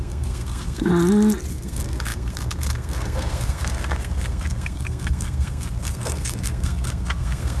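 Pet rabbit chewing a sprig of fresh leafy greens: fast, irregular runs of small crisp crunching clicks. A short pitched voice-like sound comes about a second in and is the loudest thing.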